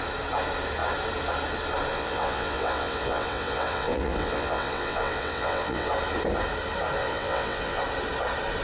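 Model narrow-gauge steam locomotive's sound decoder playing steady steam chuffs, about two a second, over a constant hiss, as the locomotive runs slowly. Two louder knocks come about three and a half and six seconds in.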